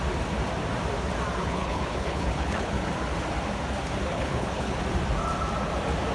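Swimmers splashing in an indoor pool hall: a steady wash of water noise, with indistinct voices in the background.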